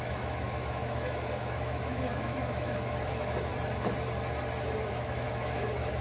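Meat sizzling on a hibachi steel griddle over a steady low hum, with a couple of faint clicks of the chef's spatula.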